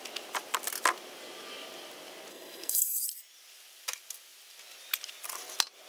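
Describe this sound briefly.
Wooden boards and slabs knocking and clattering against the steel track of a portable bandsaw mill as they are handled and laid on the bed, a handful of sharp knocks over steady background noise.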